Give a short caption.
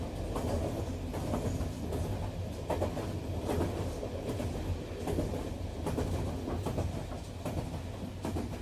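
Electric train running on the rails with a steady low hum and rumble; the wheels click over rail joints.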